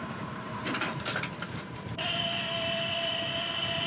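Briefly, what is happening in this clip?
Fishing dragger's winch and engine running steadily as the trawl net is hauled back alongside, a mechanical drone with a whine that shifts.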